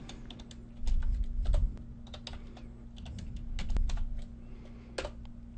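Typing on a computer keyboard: a run of irregular keystroke clicks, with the Enter key pressed between short lines of text.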